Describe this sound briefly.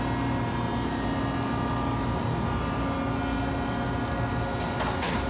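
Steady machine hum from a Mitsubishi Diamond 3000LX sheetfed offset press, with a few sharp clicks and knocks scattered through.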